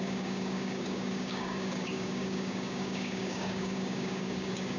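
Steady low hum of a running household appliance, with a few faint clicks of cutlery and hands on plates as people eat.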